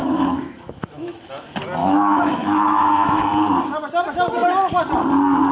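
A roped bull bellowing repeatedly as it is held down: loud, drawn-out calls, the longest starting about one and a half seconds in and lasting nearly two seconds, with another near the end.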